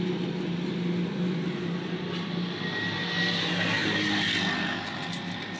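A steady mechanical drone with a low hum. A swell of rushing noise rises and fades about three and a half to four and a half seconds in, followed by a few light clicks.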